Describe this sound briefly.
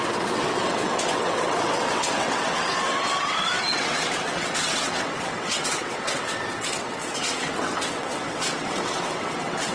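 Container wagons of a freight train rolling slowly past, their wheels clicking over rail joints in an uneven series of knocks.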